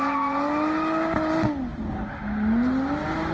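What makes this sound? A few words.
sports car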